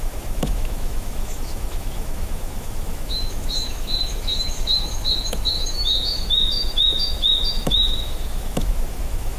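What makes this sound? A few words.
songbird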